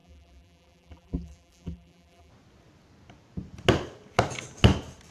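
A few faint clicks, then three loud sharp clacks about half a second apart, from a desk stapler being pressed into a stack of paper sheets.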